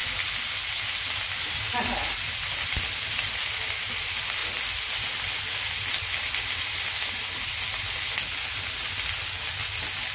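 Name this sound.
frying meat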